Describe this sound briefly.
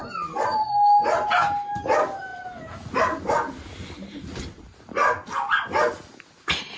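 A puppy whining and yipping: a run of short yips and high whimpers.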